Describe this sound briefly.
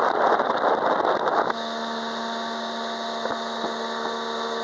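Speedboat under way: a loud rushing of wind and water over the engine's drone.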